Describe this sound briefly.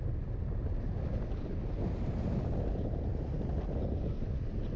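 Loud, steady wind rumbling over the microphone of a camera mounted on a hang glider in flight: the rush of the glider's airspeed past the mic, deep and even throughout.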